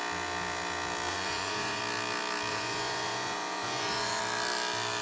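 Small 12 V DC motor of a diaphragm spray pump running with its bearing mounted off-centre, a steady buzz. The wobbling bearing makes the vibration that works the pump's diaphragm up and down.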